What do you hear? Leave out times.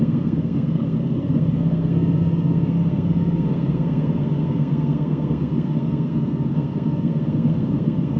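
Motorcycle engine pulling away.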